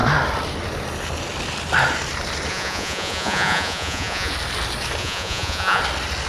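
Steady wind noise rumbling on the microphone over open water, with a faint short sound repeating about every two seconds.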